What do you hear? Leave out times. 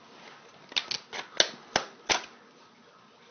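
Sharp clicks and clacks of a dismantled Xbox's hard plastic and metal parts being handled and pulled apart by hand. They come in short bursts of a few clicks each.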